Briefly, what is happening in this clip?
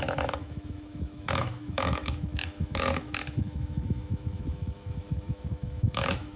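Electric desk fan running: a steady motor hum over the rush of air, with several sharp ticks and taps through it.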